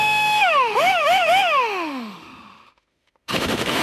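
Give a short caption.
Ingersoll Rand 2235TiMAX air impact wrench, fed through high-flow Milton V-style fittings, spinning freely.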